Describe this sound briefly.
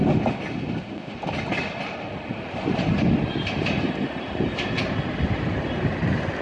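Indian Railways LHB passenger coaches passing at speed, wheels clattering over the rail joints.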